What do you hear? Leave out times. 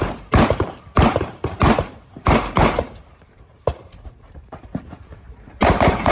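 Pistol shots fired in quick pairs (double-taps) as a shooter works through an IPSC course of fire.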